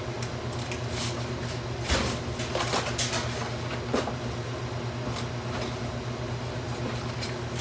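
Sheets of paper being handled and leafed through, with a few short sharper rustles or knocks, over a steady low hum.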